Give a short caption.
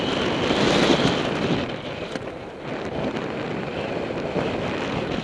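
Wind rushing over the microphone of a camera on a mountain bike descending fast, mixed with tyres rolling over a gravel trail.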